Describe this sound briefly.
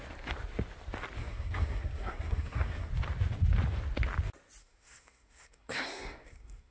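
A hiker's footsteps on a dirt and rock trail over a low rumble on the microphone.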